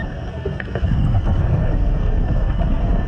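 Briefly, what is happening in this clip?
Underwater rush of a diver breathing through a regulator.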